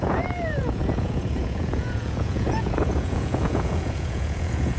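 Open jeep's engine running steadily while it drives, with people's voices calling out over it, among them a high cry that rises and falls about half a second in.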